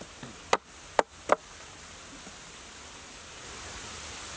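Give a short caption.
Steady outdoor background hiss.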